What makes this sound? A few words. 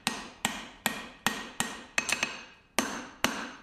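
anvil hammering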